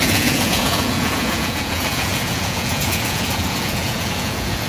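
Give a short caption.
A freight train of empty intermodal well cars rolling past: steel wheels running steadily on the rails.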